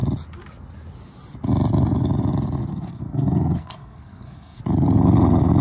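English bulldog growling low in three bouts with short pauses between them, guarding the chew bone in its mouth.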